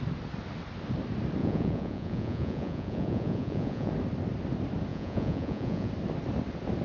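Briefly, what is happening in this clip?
Strong wind buffeting the microphone over the wash of small waves on a sandy shore.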